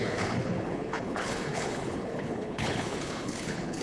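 Room ambience with a low murmur of voices and several sharp clicks, the loudest nearly three seconds in.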